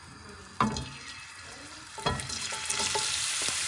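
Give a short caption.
Diced onion going into a pan of hot sunflower oil: a couple of knocks.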